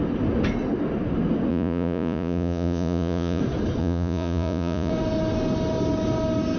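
Passenger train running along the track with a steady rumble. About four and a half seconds in, a horn sounds one steady note for a couple of seconds.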